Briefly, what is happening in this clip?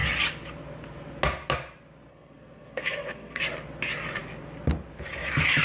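A spatula scraping and stirring thick cream cheese and butter frosting around a plastic mixing bowl, in repeated scraping strokes with a few sharp knocks of the spatula against the bowl.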